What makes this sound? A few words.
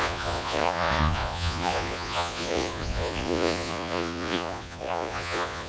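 water splashing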